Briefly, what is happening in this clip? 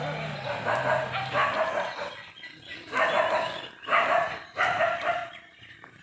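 Repeated animal calls.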